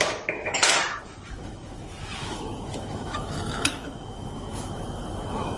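A few short plastic clicks and scrapes in the first second from hands working a Darwin-mini robot and its power switch, then a steady faint hiss with one more sharp click near four seconds. No servo sound follows: with only one battery connected there is not enough power for the robot to move.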